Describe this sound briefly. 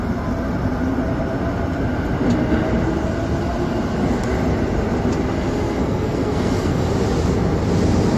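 Electric commuter train running through a tunnel, heard from behind the cab.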